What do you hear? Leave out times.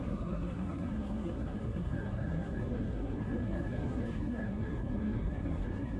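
The IAE V2500 turbofan engines of an Airbus A320 spooling up to takeoff thrust, heard from inside the cabin.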